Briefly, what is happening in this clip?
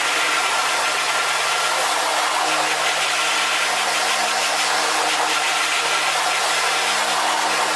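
Pressure washer gun spraying water onto a screen-printing screen to wash out the emulsion stencil: a loud steady hiss of spray over the hum of the pump motor.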